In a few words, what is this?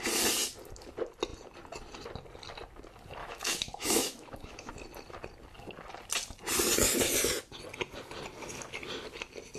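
eating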